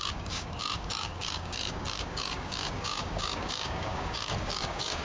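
Hand trigger spray bottle pumped quickly and repeatedly, about three squirts a second, each a short click and hiss of spray, as cleaner is sprayed over the engine bay.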